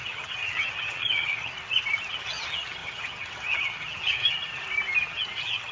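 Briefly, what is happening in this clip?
A dense chorus of songbirds chirping and twittering continuously, many short calls overlapping.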